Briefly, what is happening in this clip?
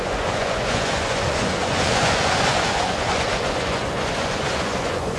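Steady rushing wind noise that fades in from silence.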